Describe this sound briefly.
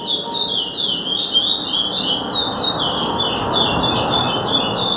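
A caged songbird, a male pardo, singing a long, fast, almost unbroken run of high chirping notes.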